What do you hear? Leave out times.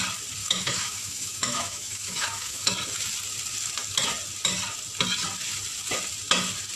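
Rice frying in hot oil in a stainless steel wok.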